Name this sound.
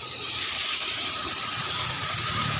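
vehicle engine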